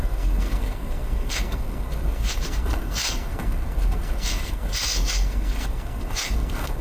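A person's short, sharp exhalations, hissed out with each front kick: about seven bursts a second or two apart, some in quick pairs, over a steady low rumble.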